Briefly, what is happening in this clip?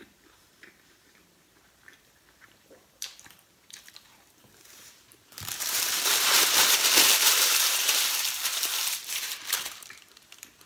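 A person chewing and biting a sandwich, with small mouth clicks.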